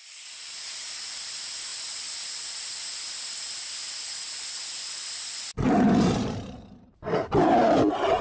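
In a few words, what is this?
tiger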